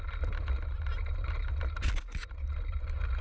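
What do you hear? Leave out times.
Dog-racing cart rolling over a rough trail: continuous rattling and knocking, with heavy wind rumble on the microphone.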